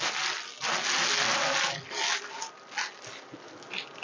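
Plastic bags rustling and crinkling as they are pulled over a loaf of bread: one long rustle of about two seconds, then a few shorter ones.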